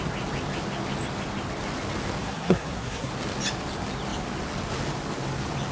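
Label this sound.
bird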